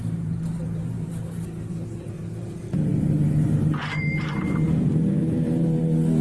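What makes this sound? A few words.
vehicle engine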